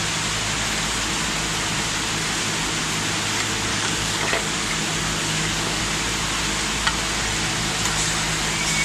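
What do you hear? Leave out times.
Steady hiss with a low hum under it, like a running fan or blower, at a constant level, with a few faint clicks of metal parts.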